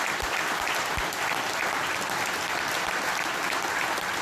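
Audience applauding in a hall, dense and steady, with one nearby clapper standing out at about three claps a second.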